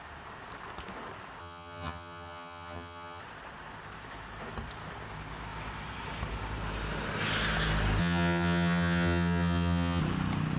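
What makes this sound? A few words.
vehicle engine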